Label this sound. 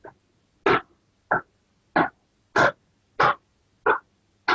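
hand tapping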